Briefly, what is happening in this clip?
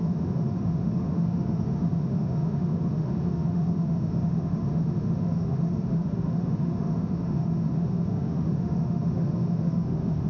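Steady cabin drone of a Boeing 777-200 in flight, the engines and rushing air heard from a window seat as a deep, even rumble.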